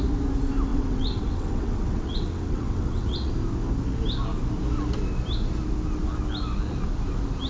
Scarborough, UK - motorcycle road racing 2017 ... 600 ...
600cc practice ... even numbers ... Bob Smith Spring Cup ... Olivers Mount ... Scarborough ... open lavalier mics clipped to sandwich box ...
22 April 2017, ~09:00